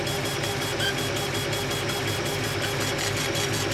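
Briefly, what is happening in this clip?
Laser engraving machine raster-engraving a rubber stamp sheet.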